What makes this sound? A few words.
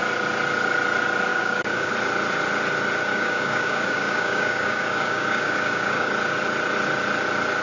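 machine and knocking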